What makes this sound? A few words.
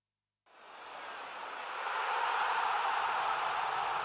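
noise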